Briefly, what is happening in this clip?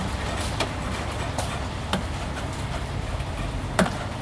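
Gentle rain.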